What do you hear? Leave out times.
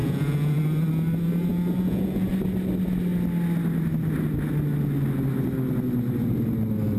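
Onboard sound of a two-stroke racing kart engine driven hard around a circuit, its pitch falling as the kart slows into corners and climbing again under acceleration, several times over.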